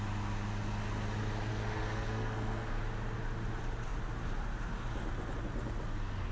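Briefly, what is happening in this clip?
In-cabin sound of a tuned MK7 Volkswagen GTI's turbocharged 2.0-litre four-cylinder cruising at highway speed: a steady engine drone over tyre and road noise.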